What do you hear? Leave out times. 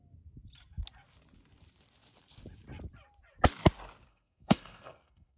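A run of loud, sharp bangs.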